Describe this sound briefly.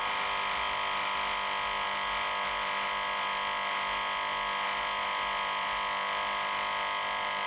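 Refrigerant compressor's single-phase electric motor buzzing loudly and steadily under power. Its thermal overload switch is bypassed, and its stator windings are overheating toward burnout.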